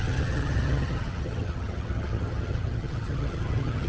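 Steady low rumble of busy street ambience, with a faint hubbub of background noise above it.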